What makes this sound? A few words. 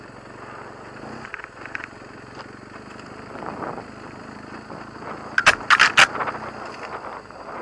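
motorcycle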